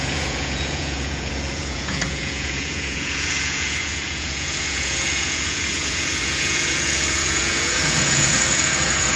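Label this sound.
tractor engine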